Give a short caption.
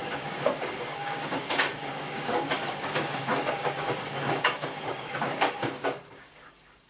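Whirlpool Primo 1406 UM front-loading washing machine turning its drum during a rinse.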